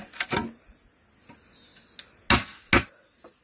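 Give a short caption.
Sharp knocks of a hand tool striking bamboo, in short runs of two to four blows with pauses between.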